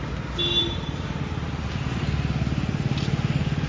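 Motor vehicle engine running close by, a low rumble with a fast even pulse that grows louder about two seconds in. A short high tone sounds about half a second in.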